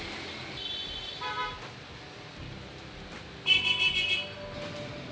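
Vehicle horns honking in street traffic, twice: a shorter, fainter honk about half a second in and a louder one about three and a half seconds in, over a steady background of traffic noise.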